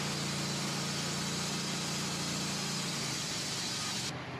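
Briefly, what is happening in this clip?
Wood-Mizer LT15 portable band sawmill running, its engine drone steady as the band blade saws through a hard maple log.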